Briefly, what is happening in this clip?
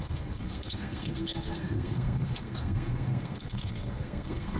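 Light clicks and scratches from handling thermocol (polystyrene foam) pieces and a thin metal wire being pushed through a foam block.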